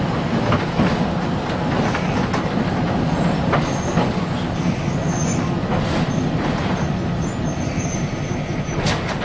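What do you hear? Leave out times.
Toyohashi Railway tram running along street track, heard from inside the car: a steady running rumble with scattered sharp clicks from the wheels on the rails.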